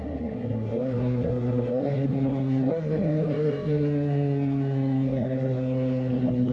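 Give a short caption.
Triumph Trident 660's inline three-cylinder engine through an SC Project aftermarket exhaust, heard from the rider's seat. It cruises steadily in sixth with the revs slowly falling.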